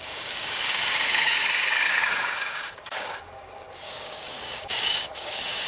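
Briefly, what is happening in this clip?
Turning tool cutting into a jackfruit log spinning on a wood lathe: a rough scraping shave that rises and falls with each pass of the tool.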